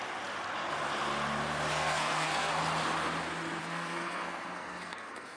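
A motor vehicle passing by, its noise swelling to a peak two to three seconds in and then fading away, with a steady low engine hum under it.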